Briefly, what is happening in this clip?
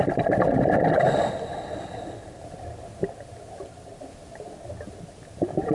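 Scuba diver's exhaled breath bubbling out of the regulator, heard underwater.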